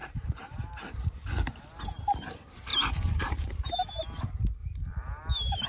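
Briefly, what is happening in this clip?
A dog barking in short runs of sharp barks.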